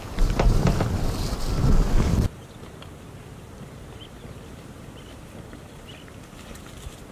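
Water poured in a thin stream onto flour in a steel bowl, splashing and trickling over a low wind rumble on the microphone. It cuts off abruptly about a third of the way in, leaving a faint hiss with a few faint high chirps.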